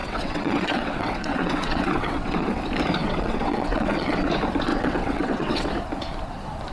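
Footsteps on a brick-paved path, a steady run of short irregular steps.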